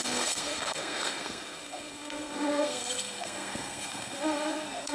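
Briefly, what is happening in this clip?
Flying insects buzzing close past the microphone in several passes that rise and fade.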